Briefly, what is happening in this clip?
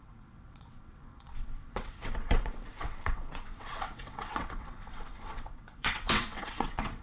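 Hands opening a trading-card box and handling its cardboard and plastic packaging: scattered clicks, taps and short rustles with quiet stretches between.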